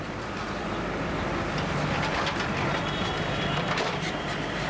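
Backhoe loader's diesel engine running steadily under load as its arm tears down shop fronts, with metal sheeting and debris crashing and clattering several times.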